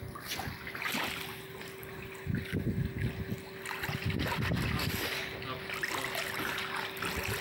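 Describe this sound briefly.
Swimmers kicking and paddling in a pool.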